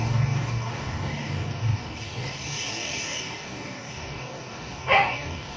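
A dog barks once, briefly, about five seconds in, over faint background noise.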